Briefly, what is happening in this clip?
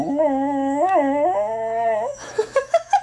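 A small dog howling on cue, its trick of "singing": one long, wavering note.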